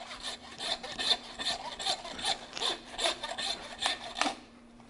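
Stainless steel meat handsaw cutting through the ball joint of a hanging beef hindquarter, rasping back and forth in quick strokes, roughly two to three a second. The sawing stops about four and a half seconds in.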